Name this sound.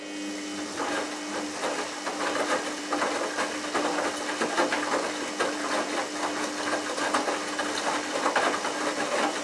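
washing machine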